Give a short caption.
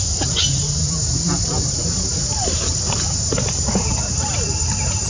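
Steady, high-pitched drone of insects with a faint low rumble beneath.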